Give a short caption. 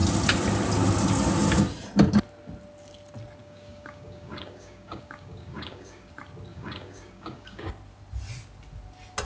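Kitchen faucet with a pull-out spray head running water into a sink.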